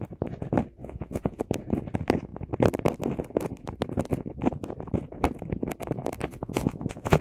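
Two long thin sticks rapidly scraping and tapping on a pair of microphone capsules, making close-up ear-cleaning ASMR sounds: a dense, irregular run of scratchy clicks and rasps that starts just after the beginning.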